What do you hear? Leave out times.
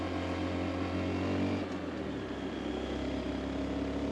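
Honda Monkey motorcycle's single-cylinder four-stroke engine under way, holding steady revs.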